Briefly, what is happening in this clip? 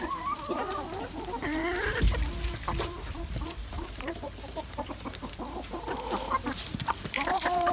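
A flock of domestic chickens, hens and roosters, clucking, with many short calls overlapping.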